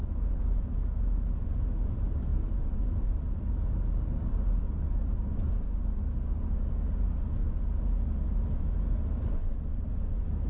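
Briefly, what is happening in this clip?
Volvo 740 GL driving at a steady cruise: a constant low rumble of engine and road noise with no changes in pace.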